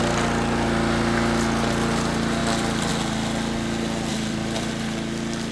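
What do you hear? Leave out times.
Petrol walk-behind rotary lawn mower running steadily as it cuts grass.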